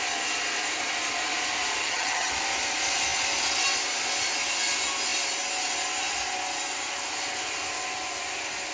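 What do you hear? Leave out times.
Sawmill saw cutting through timber: a loud, steady machine noise with a dense high hiss.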